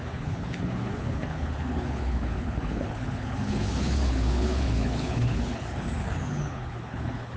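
A heavy road vehicle, a bus or truck, passing close by: a low engine rumble that swells to a peak about four and a half seconds in and then fades. Near the peak a high whine rises and then drops steeply in pitch.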